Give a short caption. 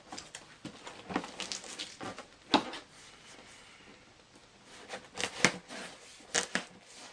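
A pocket knife slitting packing tape along a cardboard box, with the tape tearing and the box being handled.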